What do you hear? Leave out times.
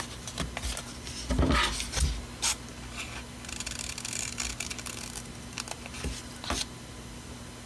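Scissors snipping a small paper floral sticker, quiet, with light paper rustles and scattered sharp clicks.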